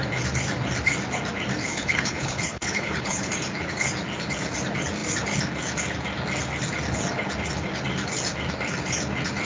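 Steady crackling, scratchy background noise with a low hum underneath, heard through a voice call.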